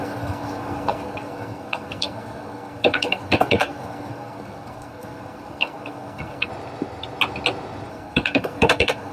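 Computer keyboard keys typed in short runs of quick keystrokes, with pauses between the runs.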